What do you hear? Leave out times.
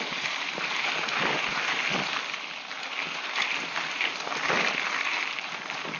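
Mountain bike riding fast over a dirt and rock trail: a steady crunch of tyres with frequent clicks and rattles from the bike, picked up by a handlebar-mounted camera.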